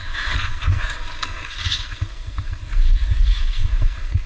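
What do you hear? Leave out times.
Skis sliding and scraping over spring snow during a downhill run, heard through a GoPro camera: a continuous low rumble full of knocks and jolts, with scraping hiss that swells on each turn.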